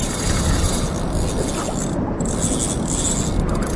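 Fishing reel drag buzzing as a hooked ono (wahoo) runs and pulls line off the reel. The buzz drops out briefly about halfway through and again near the end, over a steady rushing noise.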